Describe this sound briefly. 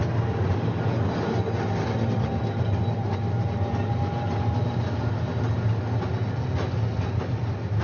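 Class 1500 "Ventotto" trams running past on a curve of street track: a steady, loud rumble of steel wheels on rails, with the wheels squealing in drawn-out tones on the curve.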